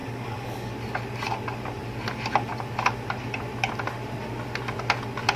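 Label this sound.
cotton swab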